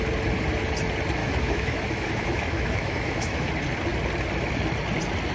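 Steady rush of spring water running out of a stone wall.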